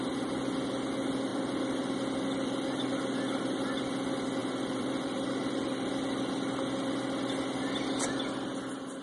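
Engine idling steadily, an even hum that holds one pitch throughout. It dips slightly just before the end.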